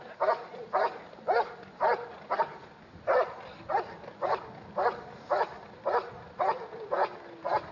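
Airedale Terrier barking steadily at the helper in the blind, about two barks a second: the hold-and-bark of an IPO protection routine.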